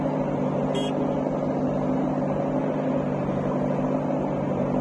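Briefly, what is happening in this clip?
Diesel engines of a JCB 3DX backhoe loader and a John Deere 5105 tractor running steadily.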